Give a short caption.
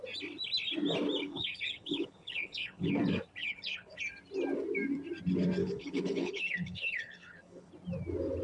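Birds chirping with many short, quick high calls throughout.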